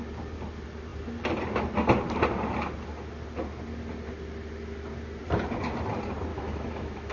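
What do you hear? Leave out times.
Scattered short clicks and knocks of utensils and tableware being handled at an outdoor table during a meal, over a steady low hum.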